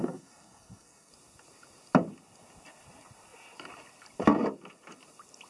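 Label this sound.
canoe hull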